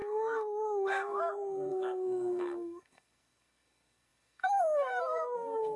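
Australian Shepherd vocalizing in two long, drawn-out calls. The first wavers and slowly falls in pitch for about three seconds. After a short silence, the second starts higher and slides down.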